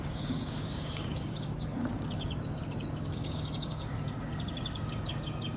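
Several small songbirds singing and chirping together, with rapid trills of repeated high notes and quick sweeping calls, over a steady low background noise.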